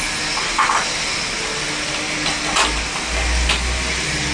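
Scattered light clicks and knocks from metal elevator door frame parts being handled and fitted: a small cluster about a second in, then single knocks near three and four seconds. A low rumble sits underneath for about a second near the three-second mark.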